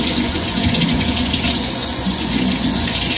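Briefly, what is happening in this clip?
Kitchen sink faucet running steadily, water splashing into the sink.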